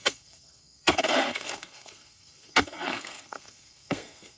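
A pole-mounted harvesting chisel chopping at the stalk of an oil palm fruit bunch: about five sharp strikes. The two loudest come about a second and nearly three seconds in, and each is followed by a short crunching rustle of cut fibre and fronds.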